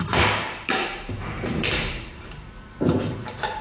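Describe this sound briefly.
Stainless steel manual salt and pepper grinder parts knocking and clattering on a wooden tabletop as they are handled, twisted apart and set down. There are about a dozen irregular knocks, starting with a quick rattle of clicks.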